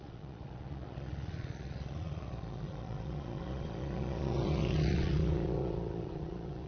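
A motor vehicle engine passes by, swelling to its loudest about four and a half seconds in and then fading, over a steady low engine hum.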